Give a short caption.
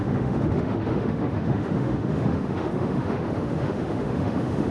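Kawasaki Ninja 400's parallel-twin engine running at speed, heard from onboard the motorcycle under a steady, heavy rush of wind on the microphone.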